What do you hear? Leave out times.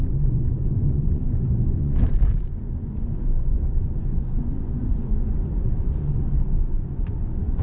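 Steady low rumble of a car driving, with engine and road noise, behind a container truck.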